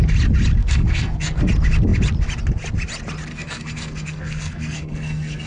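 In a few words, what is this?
fishing reel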